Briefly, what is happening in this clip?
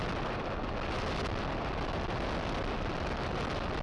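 Strong wind blasting across the microphone, loud and steady, over the rush of rough sea along a ship's hull.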